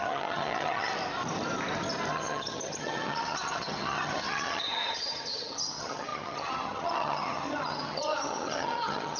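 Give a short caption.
Basketball game in a gym hall: the ball bouncing on the court amid players' and spectators' shouting and chatter, echoing in the large room.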